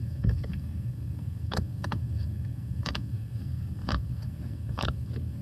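Hard pop-it fidget toy being pressed, giving a string of separate pops. The loudest comes about half a second in, then the rest follow roughly one a second.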